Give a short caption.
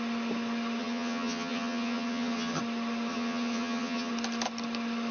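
A steady hum runs throughout, with scattered light clicks and clinks of a screwdriver, a wrench and loose screws against the metal parts of an antique paper cutter being taken apart.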